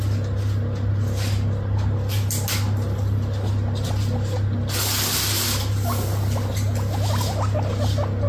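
Guinea pigs rustling and pattering through hay, with a louder rustle about five seconds in, then small crunching sounds as they munch lettuce; a steady low hum lies underneath.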